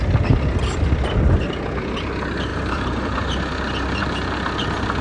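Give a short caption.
Diesel earthmoving machinery running steadily under work.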